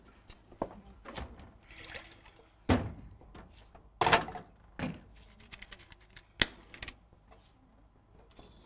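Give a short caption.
Scattered knocks and clunks from a door, footsteps and a metal saucepan handled on a gas stove.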